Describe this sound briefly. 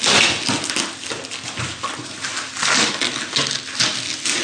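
Plastic stretch film and bubble wrap rustling and crinkling in irregular bursts as they are wound around and pressed onto a package by hand.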